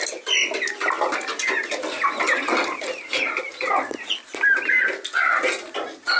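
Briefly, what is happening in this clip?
Chickens clucking, many short calls overlapping throughout.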